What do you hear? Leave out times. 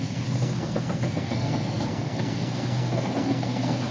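Class 68 diesel-electric locomotive 68011 and its passenger train passing through a station without stopping. The diesel engine's low drone builds as the train approaches.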